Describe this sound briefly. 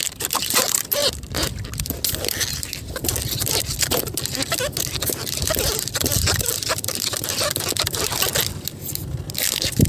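Water lapping and splashing against the hull of a small outrigger boat drifting on the open sea, with irregular knocks and slaps and no engine running.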